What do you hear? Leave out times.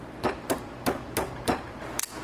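Hammer striking a ski-binding brake assembly.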